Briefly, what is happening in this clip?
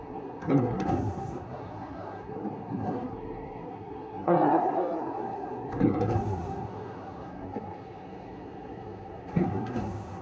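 Press brake machinery humming steadily, with four loud metallic clanks that ring off.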